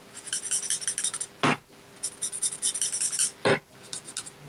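Stampin' Blends alcohol marker scratching faintly over paper in quick back-and-forth colouring strokes, in short runs. Two short sharp clicks stand out, about two seconds apart.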